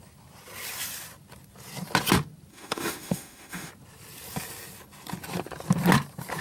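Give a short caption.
Handling noise from a VHS tape case being turned over in the hand: rustling scrapes and a few sharp clicks or knocks.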